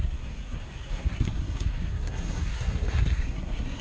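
Wind buffeting a GoPro's microphone during a mountain-bike ride on a dirt singletrack: a gusty low rumble throughout, with scattered light crackle and rattle from the tyres and bike on the rough trail.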